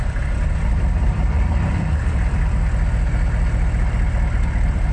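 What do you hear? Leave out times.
The 6.5-litre turbo diesel V8 of a 1999 GMC 3500 pickup running steadily at low speed, heard close-up from beneath the truck.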